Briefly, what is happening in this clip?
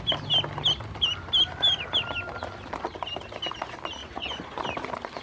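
A brood of ducklings peeping in quick runs of short, high calls as they feed from a plastic basin.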